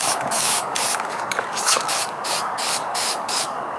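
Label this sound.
spray paint can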